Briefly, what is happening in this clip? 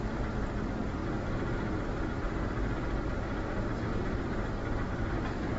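Steady low hum and hiss of room background noise, with no speech and only a couple of faint ticks.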